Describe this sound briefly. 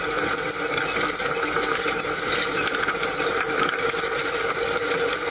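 IHC 844-S tractor's four-cylinder diesel engine running steadily while pulling a steel meadow harrow over grass.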